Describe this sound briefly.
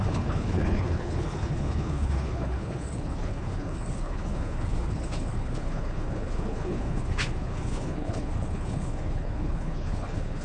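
Volvo B10MA articulated bus heard from inside: its diesel engine and running gear as a steady low rumble.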